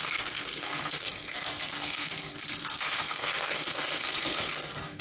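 Crinkling of a clear plastic wrapper being pulled off a deck of game cards by hand, in several rustling bursts that stop shortly before the end.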